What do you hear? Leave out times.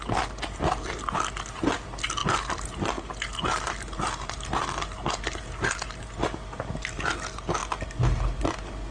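Close-miked chewing of a mouthful of sesame seeds with passion fruit pulp and anise seed.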